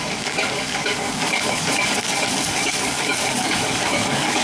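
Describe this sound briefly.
Burrell steam traction engine running slowly under its own power: a steady rhythmic beat of exhaust and motion over a hiss of steam, growing steadily louder as it approaches.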